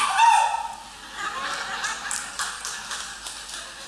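Congregation laughing at a joke: a burst of laughter right at the start that trails off into scattered chuckles.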